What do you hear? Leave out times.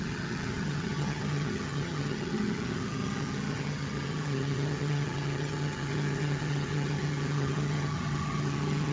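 Twin Volvo Penta KAD300 diesel sterndrive engines running steadily at planing cruise, about 3300 RPM, heard from the helm.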